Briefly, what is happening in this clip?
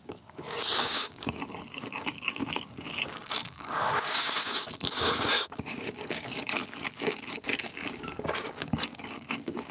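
Close-miked eating sounds of spicy Buldak instant noodles.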